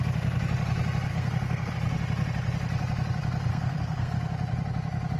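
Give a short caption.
2016 Ducati Scrambler's air-cooled L-twin engine idling steadily through an aftermarket DG silencer, its stock catalytic converter removed.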